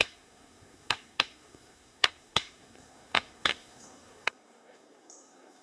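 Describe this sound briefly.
Eskrima sticks striking each other in a partner drill.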